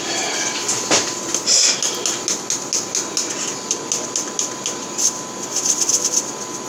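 Plastic spice jar of dried basil shaken over a metal teaspoon: a run of sharp clicks, about four a second, from about one and a half to four and a half seconds in, then softer rattling. The basil is coming out slowly.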